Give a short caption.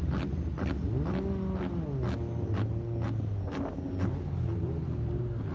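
Several BTCC touring cars' 2.0-litre turbocharged four-cylinder engines revving and running together as the cars pull away from the grid, their pitches rising and falling.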